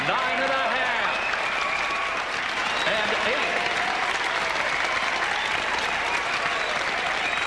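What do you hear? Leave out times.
A crowd of spectators cheering, shouting and applauding.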